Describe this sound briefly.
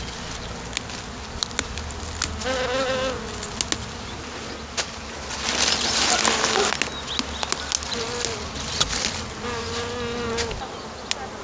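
Flying insects buzzing as they pass close by.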